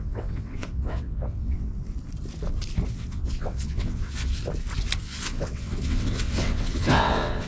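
Small scuffs and clicks of feet and paws on rocky, leaf-strewn ground. About six and a half seconds in comes a man's long breathy "ahh", a sigh of relief after a drink of water.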